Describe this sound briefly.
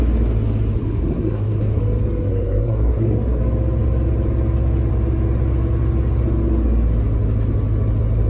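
Alexander Dennis Enviro 400MMC double-decker bus engine and drivetrain heard from inside the passenger saloon while driving.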